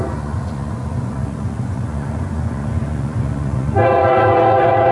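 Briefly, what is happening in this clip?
Air horn of a BNSF GE diesel locomotive sounding the grade-crossing signal: two long blasts, a short one and a long one, the last dropping in pitch as the locomotive passes.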